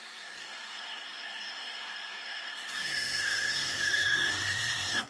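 Makita 40V XGT brushless angle grinder with a stripping disc, on its lowest speed setting, running free with a steady whine. About three seconds in it bites into rusty sheet metal and gets louder, the pitch wavering under load. Near the end the motor stops abruptly as its safety cut-out trips.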